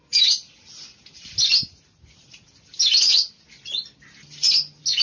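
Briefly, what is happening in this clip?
Lovebirds in breeding condition calling.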